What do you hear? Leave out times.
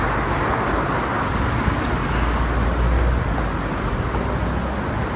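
City street traffic noise: a steady hum of cars on the road nearby.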